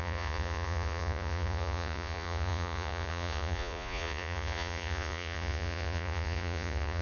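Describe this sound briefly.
Freight train of tank cars rolling steadily past, steel wheels on rail with a heavy low rumble and a faint thin squeal from the wheels.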